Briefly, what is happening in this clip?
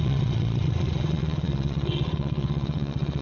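Honda Vario 110 carburettor scooter's single-cylinder engine running through an AHM standard racing exhaust on the move.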